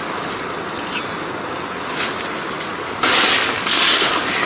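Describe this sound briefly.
Dry branches of a wild rose bush rustling and crackling as rosehips are picked off by hand.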